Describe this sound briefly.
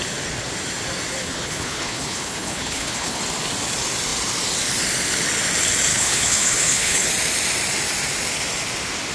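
Splashing of an indoor fountain's water jets over the steady hubbub of a busy airport atrium.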